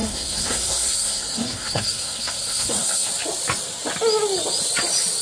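Insects chirping in a steady pulse of about three high chirps a second over a constant high hiss. Scattered light knocks and a couple of short falling calls come through faintly, one of them near the end.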